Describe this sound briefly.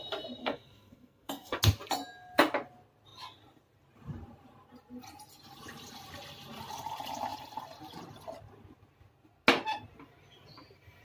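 Milk poured into a small steel saucepan, with sharp clinks and knocks of steel kitchen utensils and more splashing of liquid in bursts later on.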